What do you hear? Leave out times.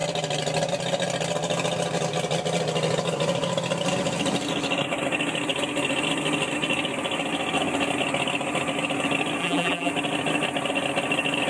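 Mercury 175 V6 two-stroke outboard motor running steadily on a stand, fed by a garden hose for cooling water.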